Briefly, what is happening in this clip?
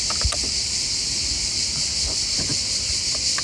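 Steady high-pitched drone of insects, typical of a summer cicada chorus, with scattered clicks and knocks of handling.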